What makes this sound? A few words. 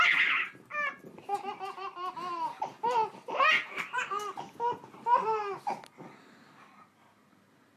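baby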